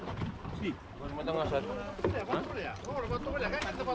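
Several people talking aboard an open boat, starting about a second in, over low wind rumble on the microphone.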